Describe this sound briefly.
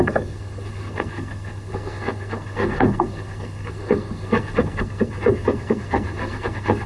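Hand-held wood chisel pushed by hand, paring and scraping out a notch in a wooden stringer in short, irregular strokes, with now and then a sharper crack as a chip breaks away. A steady low hum runs underneath.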